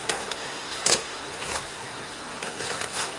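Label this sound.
cleaver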